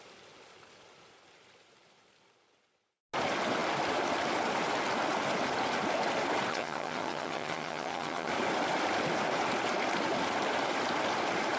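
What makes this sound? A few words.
waterfall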